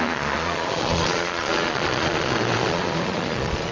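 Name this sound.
vehicle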